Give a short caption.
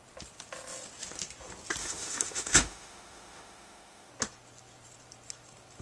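A puppy tearing and chewing at a cardboard box, ripping and crinkling the cardboard with a few sharp snaps. It comes in two spells.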